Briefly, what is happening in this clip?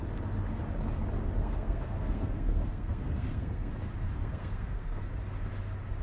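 Outdoor city street ambience: a steady low rumble of traffic with a few faint clicks.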